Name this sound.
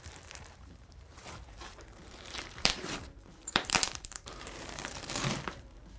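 slime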